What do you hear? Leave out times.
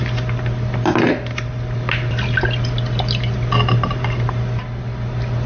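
Liquid squeezed and poured from a cut plastic pouch into a black earthenware pot.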